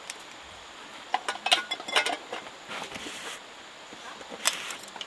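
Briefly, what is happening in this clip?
Light clinks and knocks of camp cooking gear being handled.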